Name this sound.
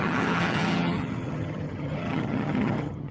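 car engine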